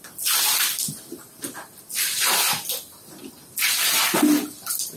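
Water poured from a plastic bucket onto a rough concrete floor in three short splashes about one and a half seconds apart, rinsing soap foam and bleach off the floor; the third splash has a short low thump.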